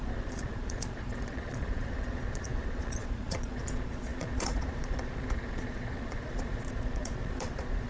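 Small scattered clicks and taps of metal tweezers handling a smartphone board and its plastic housing, with a sharper click about 4.5 s in and another about 7.5 s in, over a steady low hum.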